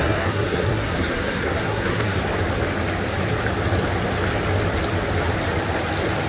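Shallow mountain stream running over sand and pebbles: a steady, even wash of flowing water with a low steady rumble underneath.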